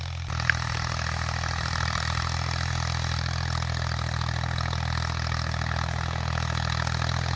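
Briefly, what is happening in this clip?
Massey Ferguson 240 tractor's three-cylinder diesel engine running steadily under load while pulling an 18-disc harrow through the soil, growing louder as the tractor draws nearer.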